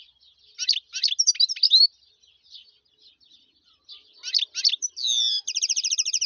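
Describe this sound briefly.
European goldfinch singing in bursts of rapid, high twittering and trills.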